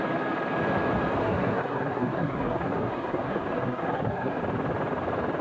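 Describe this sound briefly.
Helicopter noise: inside the cabin of an AS350B Squirrel in flight, its single Turbomeca Arriel turbine and rotor make a steady whine and drone.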